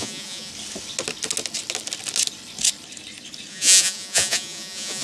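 An irregular series of sharp clicks and taps over a faint steady hiss, with a quick cluster about a second in and a longer scratchy burst about four seconds in.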